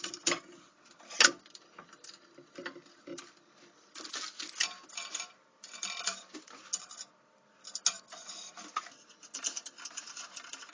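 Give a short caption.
Irregular metallic clinks, clicks and scrapes of aluminium extrusion profiles and small bolts and nuts being handled and fitted together by hand.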